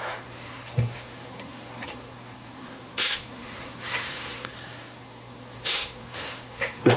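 Aerosol contact cleaner sprayed through a thin extension straw onto the cassette-deck switches: two short hissing spurts about three seconds apart, with a fainter one between them, to clean dirty switch contacts. A sharp knock follows near the end.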